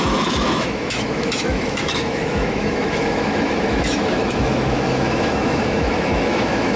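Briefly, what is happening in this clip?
A long metal ladle scraping and clicking against a large aluminium wok as noodles are stirred and scooped out, over a loud, steady din of noise.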